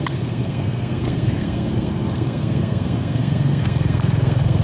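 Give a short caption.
A motor engine running steadily with a low hum, with a few faint clicks.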